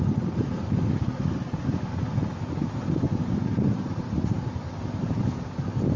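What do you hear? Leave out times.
Low, uneven rumble of moving air on the microphone, with a few faint strokes of a marker writing on a whiteboard.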